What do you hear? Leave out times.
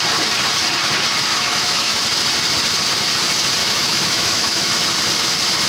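Multipurpose hammer-mill crusher, driven by an 8 hp diesel engine, running under load as dry crop waste fed into its hopper is ground to powder: a loud, steady mechanical whir with a strong hiss of air and powder blowing from the outlet.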